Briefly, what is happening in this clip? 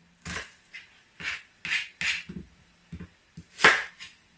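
Kitchen knife chopping vegetables on a wooden cutting board: irregular single cuts and quick runs of two or three strikes.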